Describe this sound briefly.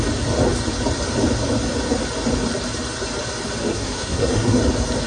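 Steady rain, a continuous hiss, with a few louder low swells that come and go.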